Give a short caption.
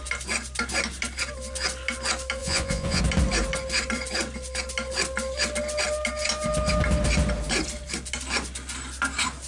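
Small metal hand plane shaving a wooden hatchet handle.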